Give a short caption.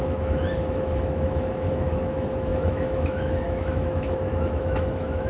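A steady machine hum holding one constant pitch over a low rumble, with a few short, high rising chirps above it.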